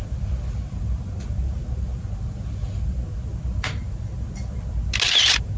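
Camera shutter click about four and a half seconds in, with a smaller sharp click a second earlier, over a steady low hum.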